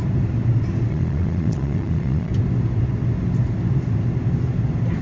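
Steady low rumble of cabin noise inside an Airbus A340-300 airliner during its descent on approach: engine and airflow noise.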